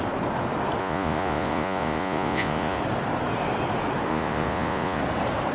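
Steady rush of flowing stream water, with a single sharp click a little under halfway through.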